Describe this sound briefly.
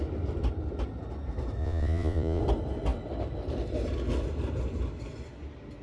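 A Bombardier Flexity low-floor tram running past and fading away.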